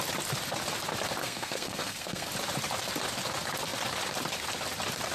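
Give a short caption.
Rain falling steadily: a dense patter of individual drops over a constant hiss.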